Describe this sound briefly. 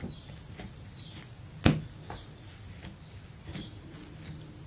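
Fingers pressing and poking into fluffy slime.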